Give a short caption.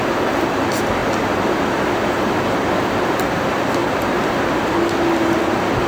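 Steady background hiss with a few faint light clicks.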